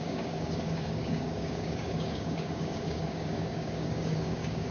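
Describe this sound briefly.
Mushroom and chicken stew simmering in a pot on the stove: a steady hiss with a steady low hum under it and a few faint clicks.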